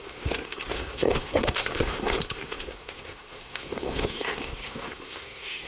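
Police K-9 dog breathing and moving close to the body camera, loudest in a short cluster of sounds about one to two seconds in.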